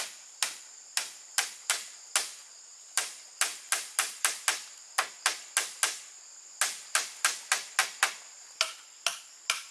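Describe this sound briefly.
Hand-tool strikes on bamboo.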